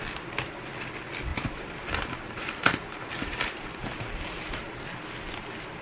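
Clear plastic wrapping on a cardboard courier parcel crinkling and rustling in irregular short crackles as hands grip and turn the box, with one louder crackle about two and a half seconds in.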